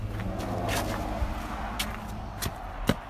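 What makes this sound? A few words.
footsteps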